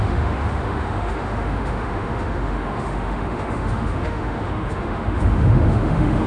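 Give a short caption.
Steady road traffic noise from passing vehicles.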